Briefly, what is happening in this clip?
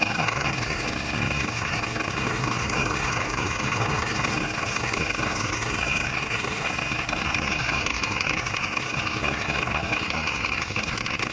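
Heli 3-ton forklift's engine idling steadily.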